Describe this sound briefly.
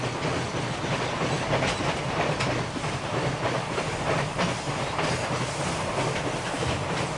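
Freight container train hauled by an EH500 electric locomotive passing close by, its wagon wheels clattering rhythmically over the rail joints.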